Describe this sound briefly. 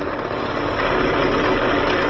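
Drill press running while a tapered bit cuts into the inside of a hand-held brass tube, tapering it into a seal-seating profile.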